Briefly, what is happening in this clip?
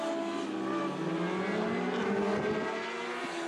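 Several racing superbike engines passing at speed, overlapping, their pitch rising and falling as the riders open and close the throttle and change gear.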